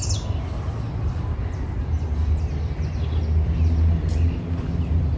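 Outdoor park ambience: a low steady rumble with faint, scattered bird chirps.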